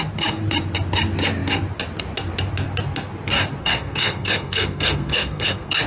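A metal spoon scraping custard powder through a fine stainless-steel mesh sieve. It makes a quick, even run of short scraping strokes, about five or six a second.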